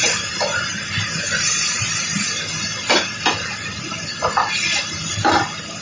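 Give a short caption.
A wooden spatula stirs minced pork in a nonstick frying pan, knocking and scraping against the pan at irregular moments, over the sizzle of the frying meat.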